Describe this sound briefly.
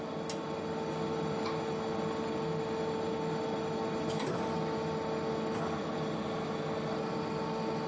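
Steady machine hum of a Mazak Super QT 10 M CNC turning and milling center standing powered up.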